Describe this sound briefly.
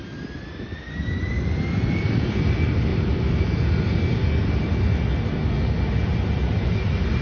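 Regional jet airliner's turbofan engines spooling up.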